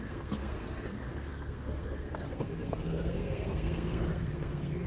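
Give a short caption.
Street ambience.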